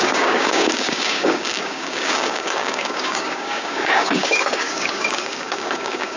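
Scattered light clicks and rustles of a man putting on his sneakers, with one sharper knock about three and a half seconds in.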